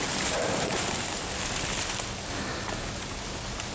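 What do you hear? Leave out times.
Dry grass and brush rustling and brushing against clothing in irregular bursts.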